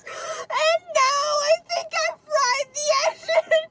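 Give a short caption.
A woman crying and wailing in a high-pitched voice, broken into many short sobs and cries with quick breaths between them.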